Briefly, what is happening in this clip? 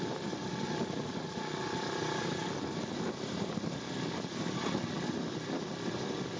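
Apollo 125cc pit bike's single-cylinder four-stroke engine running steadily while the bike is ridden, heard close up from a camera mounted on the bike.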